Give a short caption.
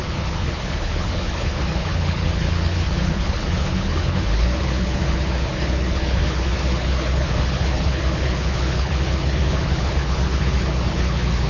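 Interior noise of an Alexander Dennis Enviro400H City hybrid double-decker bus on the move: a steady low rumble of drivetrain and road noise that swells and eases as the bus drives.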